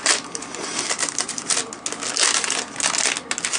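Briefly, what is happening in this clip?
Cellophane wrapper of a trading-card pack crinkling and tearing as it is opened and the stack of cards is pulled out.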